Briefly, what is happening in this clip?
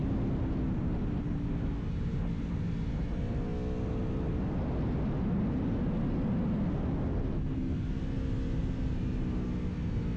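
Aprilia Tuono V4 Factory's V4 engine under way.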